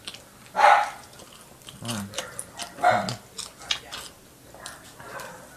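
A dog barks three times, about half a second in, then around two and three seconds in, over faint chewing and lip-smacking of someone eating with their hands.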